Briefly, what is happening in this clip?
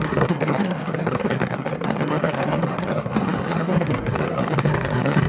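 Daytime aerial firework shells bursting in a dense, rapid barrage of bangs that run together.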